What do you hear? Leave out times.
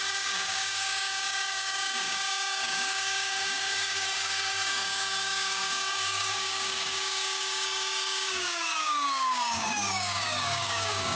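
The CNC router's spindle motor is running with a steady high whine.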